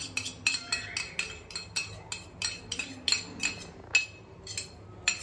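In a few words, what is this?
steel bowl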